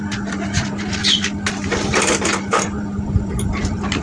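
Light clicks and taps of PVC pipe and small plastic fittings being handled on a concrete floor, with a brief rustle around the middle and one sharper click just after it, over a faint steady hum.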